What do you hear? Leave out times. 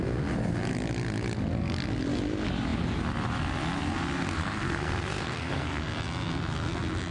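Engines of several motocross bikes and a sidecarcross outfit running at once on a dirt track, their pitch rising and falling as the riders open and close the throttle.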